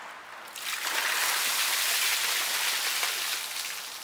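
Ice water poured from a container over a seated person, splashing onto his head and shirt: a steady rush of pouring water that starts about a second in and tails off near the end.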